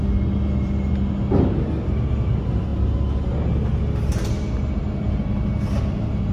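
Steady low hum of an idling vehicle engine, with a brief thump a little under one and a half seconds in and two faint clicks later.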